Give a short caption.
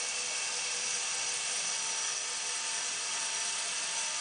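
CNC hot-wire foam cutter running while its wire slowly cuts through a polystyrene block. The sound is a steady, unchanging machine whine: several held high tones over a constant hiss.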